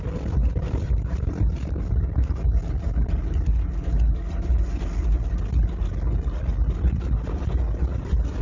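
Car driving at high speed, about 140 km/h, heard from inside the cabin: a loud, steady rumble of engine, tyres and wind, rough and buffeting on the phone's microphone.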